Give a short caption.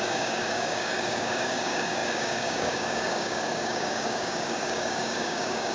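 Steady mechanical hum with an even hiss of air from a powder coating setup: shop machinery running while a hand-held powder coating gun sprays powder at low air pressure.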